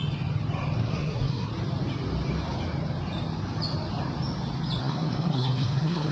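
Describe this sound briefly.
Steady low hum of an engine running.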